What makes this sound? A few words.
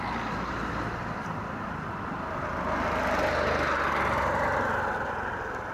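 car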